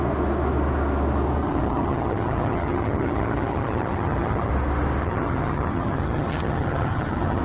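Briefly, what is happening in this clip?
Crickets chirring in the grass: a continuous high-pitched trill made of very rapid pulses, with a low steady hum beneath it.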